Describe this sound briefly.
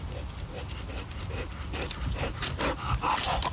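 A dog running across a lawn scattered with dry leaves toward the microphone, its footfalls coming in a quick rhythm and growing louder.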